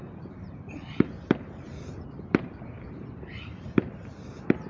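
Five sharp slaps in a loose rhythm, some in quick pairs, with short hissing exhales between them, as two men work through repeated push-up and downward-dog moves.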